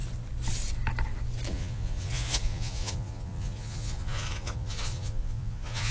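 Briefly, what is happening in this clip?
Sheets of coffee-dyed paper rustling as they are handled, a series of short, irregular rustles, over a steady low hum.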